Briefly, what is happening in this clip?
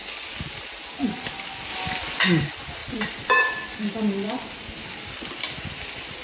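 Food sizzling steadily in a frying pan on a portable gas stove.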